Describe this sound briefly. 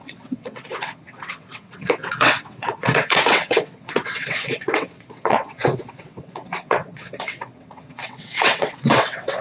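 Foil hockey card packs and their cardboard box being handled and set down, a run of short crinkling and rustling bursts with brief pauses between them.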